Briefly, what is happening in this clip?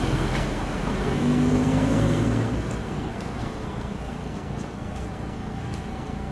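A substitute bus's engine pulling away.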